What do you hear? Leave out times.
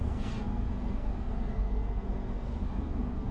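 Steady low rumble of a railway passenger coach.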